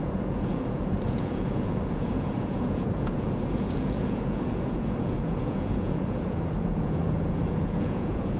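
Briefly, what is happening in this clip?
Car engine and tyre noise heard from inside the moving car's cabin, steady throughout, with the engine note shifting in pitch a few times.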